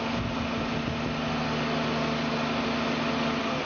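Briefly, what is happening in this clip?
Krone 450 GD forage wagon unloading chopped grass behind its tractor: the tractor engine and the wagon's unloading drive make a steady machine drone.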